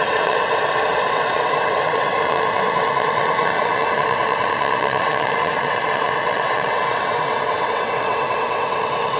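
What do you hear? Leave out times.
Radio-controlled model Scania truck running, a steady mechanical whine with a fixed pitch.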